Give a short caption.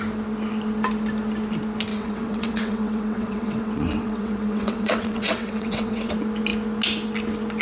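Close-up eating sounds: Dungeness crab shell being cracked and picked apart by hand, with chewing and many short sharp clicks scattered through, denser in a few clusters. A steady low hum runs underneath.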